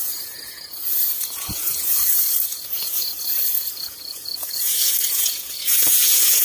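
Tall grass and rice stalks rustling as someone pushes through them on foot, loudest from about six seconds in. Under it an insect chirps in a quick, even pulse of about three or four chirps a second, with a few soft knocks.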